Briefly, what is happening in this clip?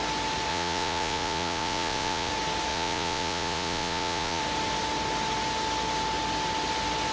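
Belt-driven centrifugal wet shell transport fan of a palm oil mill, with its electric motor, running steadily: an even rushing noise with a steady high whine over it.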